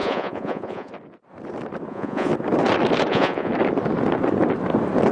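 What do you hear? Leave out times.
Wind rushing and buffeting on the microphone, a loud, even noise.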